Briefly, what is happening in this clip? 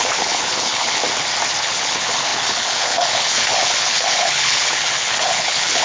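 Beef and cubed radish sizzling in sesame oil in a frying pan while being stir-fried with chopsticks, which give a few light clicks against the pan.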